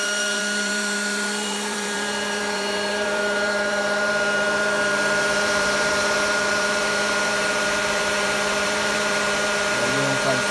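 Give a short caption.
Enclosed crypto-mining rig's cooling fans, Lian Li fans on the case side, starting up.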